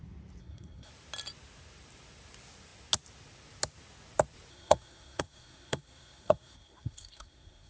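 A hand-held hammerstone striking a flat stone anvil seven times, about twice a second, crushing a lump of cast iron prills into granules. A short clatter comes before the strikes and a few lighter clicks follow them.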